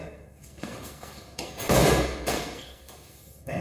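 A single loud thump about two seconds in, a sharp impact with a short ringing tail.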